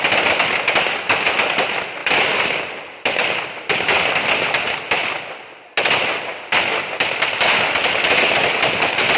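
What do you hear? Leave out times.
Strings of firecrackers packed inside a burning Ravana effigy going off in a dense, rapid crackle of bangs, like machine-gun fire.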